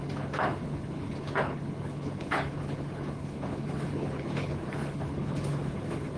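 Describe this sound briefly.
Indesit IDC8T3 condenser tumble dryer running with a steady motor and fan hum while the drum turns.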